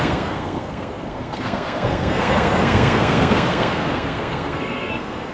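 Sea surf washing onto the beach in slow swells, with wind buffeting the microphone. A few faint high chirps near the end.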